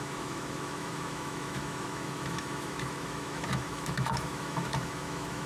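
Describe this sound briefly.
Clutch plates and pressure plate of a 1982 Honda GL500 clicking and clacking against the clutch basket fingers as the assembled clutch pack is worked into the basket by hand. A few faint ticks.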